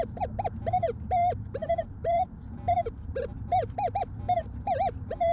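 Minelab Manticore metal detector in Depth mode sounding its target tone over a buried target: a quick run of short beeps of nearly the same pitch, about four a second.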